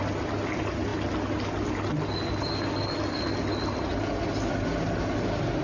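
Thick egg masala gravy simmering in a stainless steel pan over a gas flame: a steady bubbling hiss, with a single soft knock about two seconds in.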